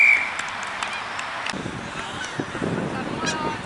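One short, steady blast of an umpire's whistle right at the start, the loudest sound. After it comes a murmur of distant voices from around the ground.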